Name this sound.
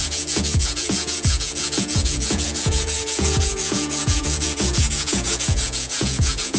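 sanding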